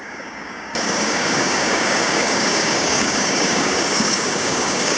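Rushing whitewater of a small river rapid around a kayak. It comes in abruptly about a second in and then holds as a loud, steady rush.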